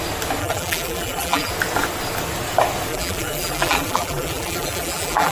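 Wooden spatula stirring thin curry in a metal pressure cooker, knocking lightly and irregularly against the pot's sides; the loudest knock comes near the end.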